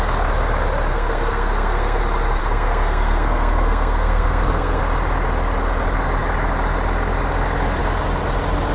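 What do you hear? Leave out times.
Heavy Mercedes-Benz truck's diesel engine running as the loaded truck manoeuvres and pulls away slowly.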